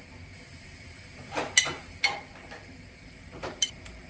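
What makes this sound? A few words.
dishes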